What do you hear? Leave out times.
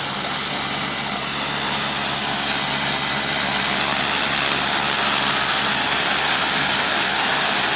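Air Tractor crop-spraying plane's engine and propeller running steadily on the ground.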